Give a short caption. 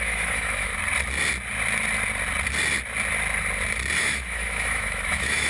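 Small go-kart engine running hard under the onboard microphone.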